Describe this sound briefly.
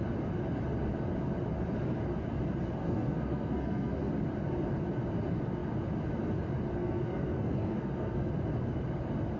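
Steady running noise of a Rapid Marine Liner electric train heard from inside a passenger car at speed: a continuous low rumble of wheels on rail and car body.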